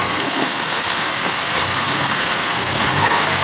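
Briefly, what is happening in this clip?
Land Rover Defender's engine running at low revs as it crawls over rocks in a flowing creek bed, over a steady hiss of running water and rain.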